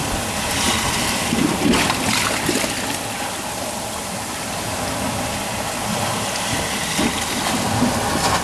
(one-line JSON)
{"title": "Whitby, UK - Rising tide ...", "date": "2016-11-25 10:00:00", "description": "Incoming tide ... open lavaliers on t bar fastened to fishing landing net pole ...", "latitude": "54.49", "longitude": "-0.61", "altitude": "1", "timezone": "GMT+1"}